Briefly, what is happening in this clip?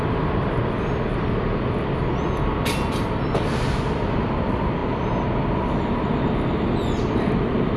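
Steady low rumbling background noise, like distant traffic or wind.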